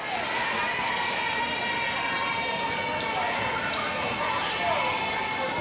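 Live basketball game in a gymnasium: a steady hubbub of crowd voices, with a basketball bouncing on the hardwood floor and brief squeaks of shoes on the court.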